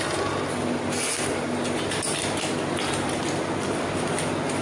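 Close-up eating sounds: a person eating by hand from a plate, with soft chewing, small clicks and a short rustle-like hiss about a second in.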